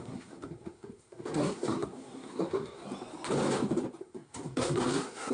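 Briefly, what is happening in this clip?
Loose Lego pieces clattering and rattling in a plastic storage box as it is handled and rummaged through, with one longer unbroken rattle as the pieces are stirred or poured.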